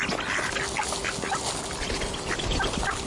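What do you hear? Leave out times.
Mallards quacking.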